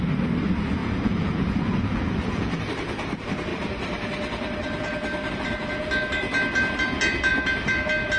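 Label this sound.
steam train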